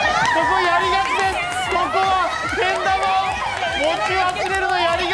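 A group of young women laughing and shouting excitedly over one another, several voices at once with no clear words.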